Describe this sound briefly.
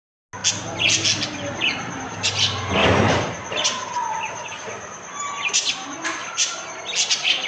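Small birds chirping and chattering in many quick short calls, over a low engine rumble.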